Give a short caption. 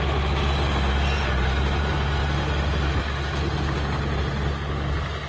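Heavy earthmoving machine's diesel engine running steadily at a constant low pitch.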